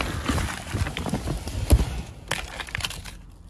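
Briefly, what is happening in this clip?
A hand rummaging through a bag of frozen jelly ear (wood ear) mushrooms: irregular crackling and crinkling of the bag and the stiff, icy fungi.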